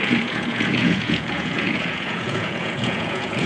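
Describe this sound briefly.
Battery-powered Thomas & Friends TrackMaster toy engine running along plastic track, its small electric motor whirring steadily.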